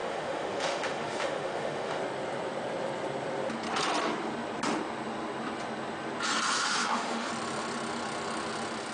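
Jumbox toaster oven being loaded: a metal baking tray clatters as it slides onto the rack about three and a half seconds in, the door shuts with a sharp clank a moment later, then a short rasping burst as the timer dial is turned.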